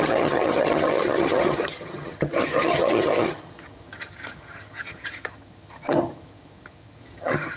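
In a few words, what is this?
food preparation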